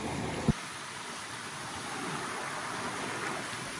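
Shallow river rapids rushing steadily, a constant watery hiss. A sharp click a little under a second in, where the background changes abruptly.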